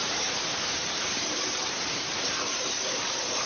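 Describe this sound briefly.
Electric welding arc.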